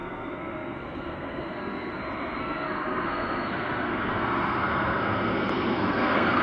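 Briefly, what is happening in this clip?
Iberia Airbus A330-200 airliner's jet engines on landing approach, growing louder as it comes in.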